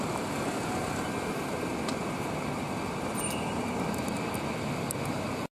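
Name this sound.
police siren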